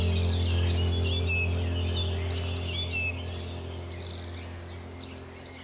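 Background ambient soundtrack: a low sustained drone with a few steady tones above it, fading out slowly, under birdsong made of many short, quick chirps.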